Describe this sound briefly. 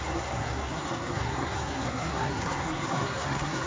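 A vehicle engine running steadily, with a constant rumble.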